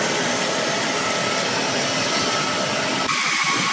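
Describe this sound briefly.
Horizontal band sawmill running and cutting through a large green ironwood log: a steady hiss of the blade in the wood with a thin high whine.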